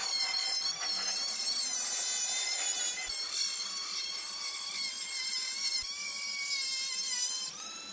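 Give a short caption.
Dremel rotary tool spinning a diamond cutoff wheel through a carbon-fibre bracket.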